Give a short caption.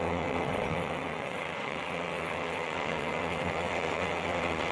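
Road traffic.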